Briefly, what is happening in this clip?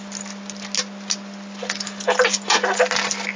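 Cylindrical cardboard camera box being opened by hand: about five sharp clicks and taps as the tube's sleeve is pulled off and the parts are set down on the table, with small rustles between them.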